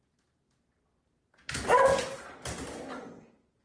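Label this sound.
dog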